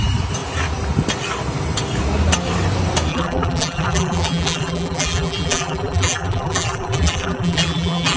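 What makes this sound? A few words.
ladle on griddle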